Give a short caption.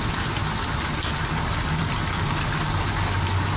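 Thick sweet-and-sour sauce with chicken pieces simmering in a frying pan, a faint, steady bubbling with small pops.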